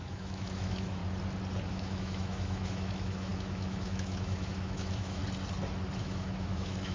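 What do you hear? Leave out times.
Tap water running and splashing into a stainless steel sink as fish are rinsed by hand, with a steady low hum underneath.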